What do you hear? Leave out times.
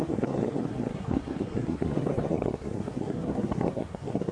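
Wind buffeting the microphone.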